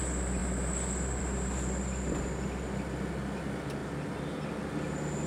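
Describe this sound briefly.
Steady engine and road noise from a vehicle driving along a road.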